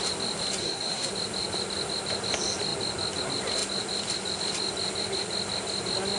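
Insects chirping at night in a steady pulsed rhythm, about five pulses a second, with one higher chirp about two and a half seconds in, over a faint low steady hum.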